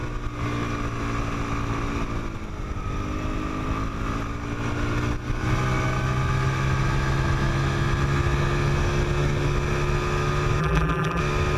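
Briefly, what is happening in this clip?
Quad bike engine running hard under the rider, heard up close, with its pitch dropping and climbing back several times along the way, over a steady low rumble.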